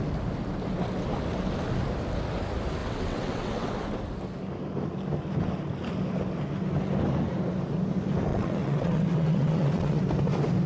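A bank of Mercury outboards on a high-performance centre-console running at speed, a steady low drone under the rush of water and wind. About halfway through it changes to a second boat with five Mercury 350 outboards, whose drone is stronger, with splashes and slaps of the hull on the chop.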